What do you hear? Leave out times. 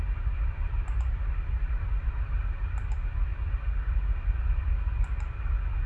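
Computer mouse button clicking while points are placed on a spline sketch, about five separate clicks, each mostly a quick press-and-release pair, over a steady low hum.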